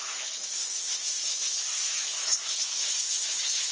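A pressurised jet hissing steadily while the milling machine's one-shot lube oil pump is being cleaned out.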